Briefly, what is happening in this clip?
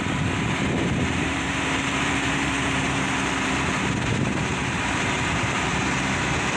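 Heavy truck's diesel engine idling steadily up close, with a few short louder surges of noise over it.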